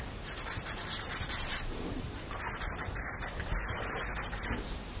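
Pen strokes scratching across a writing surface, in four bursts of quick strokes with short pauses between them.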